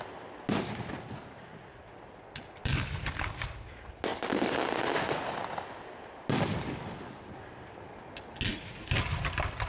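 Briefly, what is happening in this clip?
Fireworks display.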